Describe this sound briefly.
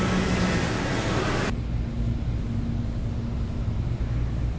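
Background noise of a large indoor hall: a steady hiss with a low rumble and hum.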